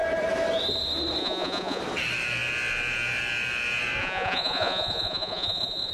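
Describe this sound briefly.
Echoing indoor pool during a water polo game: players and bench shouting, with several short, high whistle blasts from the referees.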